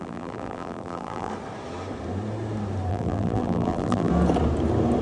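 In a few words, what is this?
car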